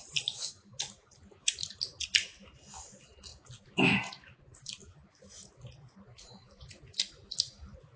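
Wet eating sounds of rice with fish curry eaten by hand: chewing and lip smacks heard as quick sharp clicks throughout. One louder, short, lower sound stands out about three and a half seconds in.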